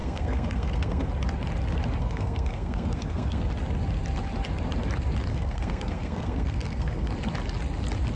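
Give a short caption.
Steady rain falling, with scattered drops ticking close by over a low steady rumble.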